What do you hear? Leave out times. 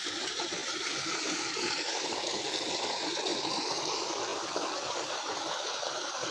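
Water gushing from an irrigation pump's outlet pipe into a field channel.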